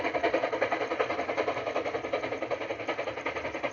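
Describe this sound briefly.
P36 steam locomotive working.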